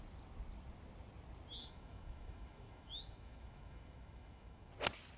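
Golf iron striking the ball: a single sharp click about four and a half seconds in, the loudest sound. Before it a bird gives three short, rising chirps.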